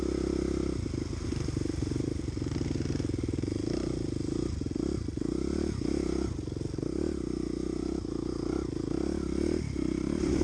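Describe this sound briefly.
Dirt bike engine running continuously under the rider, its pitch rising and falling with the throttle while riding off-road.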